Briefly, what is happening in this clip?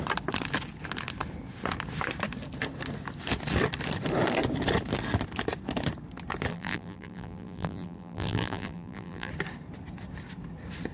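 Plastic packaging of an Armour Lunchmakers snack kit crinkling and tearing as it is opened: the film lid peeled off the plastic tray and a wrapped portion unwrapped.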